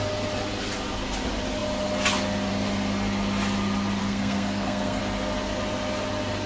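Steady low electrical hum, like a small fan or motor, with one faint click about two seconds in.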